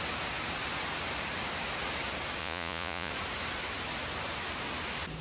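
Steady, even rush of a waterfall's falling water. Near the end it cuts off abruptly to a duller, quieter background with a low steady hum.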